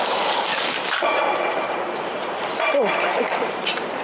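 Steady outdoor wind and sea noise as a spinning rod is cast off a pier, with a brief sharp sound about a second in.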